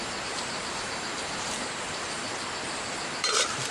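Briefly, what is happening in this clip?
Steady background hiss of a night-time forest camp with a faint high insect-like tone.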